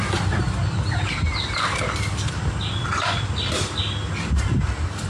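Husky puppies giving short, faint, high squeaks and whimpers, several times over a few seconds, above a low steady rumble.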